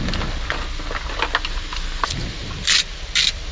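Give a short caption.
Cookware and utensils knocking, clicking and scraping during stir-fry preparation.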